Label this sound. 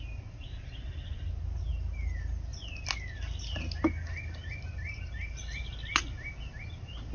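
bird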